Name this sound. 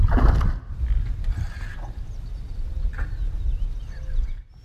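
wind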